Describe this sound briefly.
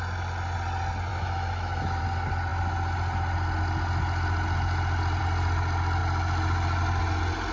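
Farmtrac 60 tractor's diesel engine running steadily while pulling a disc harrow through ploughed soil.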